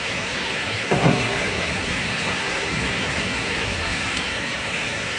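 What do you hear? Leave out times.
Steady heavy rain.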